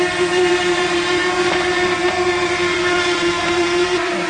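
Small quadcopter drone hovering, its propellers giving a steady buzz that holds one unchanging pitch.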